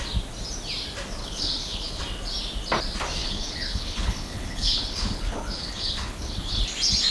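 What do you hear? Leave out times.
Small birds chirping in many short, high notes.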